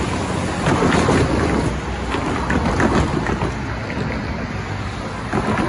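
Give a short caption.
Cars driving past over the light rail crossing as road traffic resumes after a train has cleared, a steady low rumble of tyres and engines with wind buffeting the microphone.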